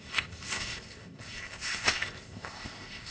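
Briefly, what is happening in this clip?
Paper page of a picture book being turned: rustling with a few sharp crackles.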